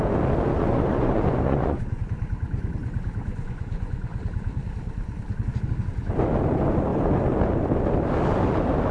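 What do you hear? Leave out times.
Motorcycle engine running under way, with wind rushing over the microphone.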